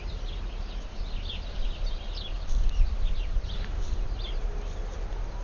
hupperdange, sparrows and cows
The sounds of a bush full of sparrows nearby a cow pasture on a windy summer morning.
Hupperdange, Spatzen und Kühe
Das Geräusch von einem Busch voller Spatzen nahe einer Kuhweide an einem windigen Sommermorgen.
Hupperdange, moineaux et vaches
Le bruit d’un essaim de moineaux à proximité d’une prairie avec des vaches un matin d’été venteux.